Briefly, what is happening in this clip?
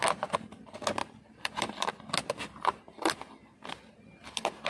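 A thin clear plastic food tub being handled and its lid worked off.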